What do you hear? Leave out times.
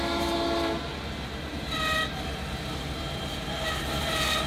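Diesel locomotive horn on a Grand Trunk Western GP38-2 freight sounding for a grade crossing.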